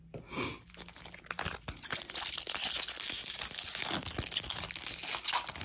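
Foil wrapper of a Topps Chrome trading-card pack being torn open by hand, a dense crinkling and tearing that starts about a second in and goes on for several seconds.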